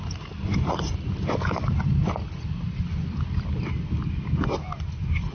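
Macaques moving over leaf litter and eating yellow fruit: a string of short clicks, rustles and brief animal sounds, busiest from about a half to two and a half seconds in, over a steady low rumble.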